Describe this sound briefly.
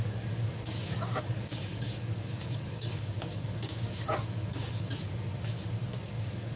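Minced meat sizzling in a stainless steel pan as a slotted metal spatula stirs it, scraping and clinking against the pan many times. A steady low hum runs underneath.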